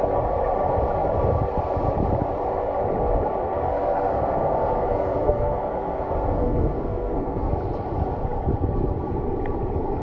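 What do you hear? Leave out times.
Muffled, steady rush of a river's current over a rocky bed, heard with the microphone underwater. A few faint steady tones are held over it.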